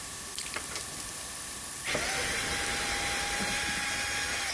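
Cordless drill with a right-angle attachment running at a steady speed for about two and a half seconds, backing out a quarter-inch hex screw. A couple of light clicks come about a second before it.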